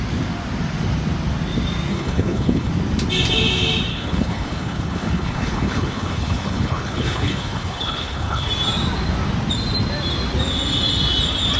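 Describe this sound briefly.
Busy city street traffic: a steady rumble of engines, with several short vehicle horn toots sounding at intervals and voices of passers-by.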